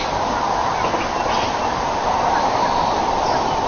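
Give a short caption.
A few short, high animal calls over a steady background din.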